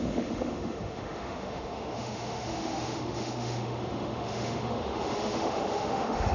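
Miniature ride-on train running on 7.25-inch gauge track: a steady rumble of wheels on rail, with a low steady hum from about one and a half to four and a half seconds in.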